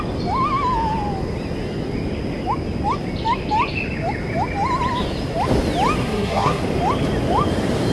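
A bird calling over and over in short rising whistles, a couple a second, now and then breaking into a wavering trill, over a steady low rush of wind or surf.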